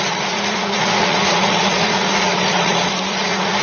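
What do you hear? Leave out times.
Drill press motor running steadily while its bit drills into an aluminium clutch housing.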